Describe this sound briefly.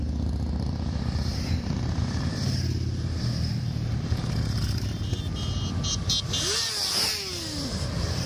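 A long column of motorcycles, cruisers, scooters and sport bikes, riding past one after another, their engines running in a steady, continuous mass of sound.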